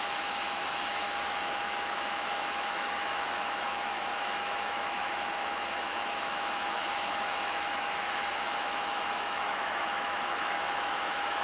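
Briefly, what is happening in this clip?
Boeing 737-800's CFM56-7B jet engines at takeoff thrust during the takeoff roll, heard from a distance as a steady rushing noise with a steady whine.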